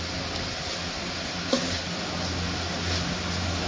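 A steady low mechanical hum, with a single light click a little under two seconds in.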